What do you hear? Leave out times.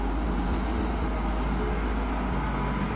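Kobelco hydraulic crawler excavator's diesel engine running steadily close up, a constant even engine noise as the machine works.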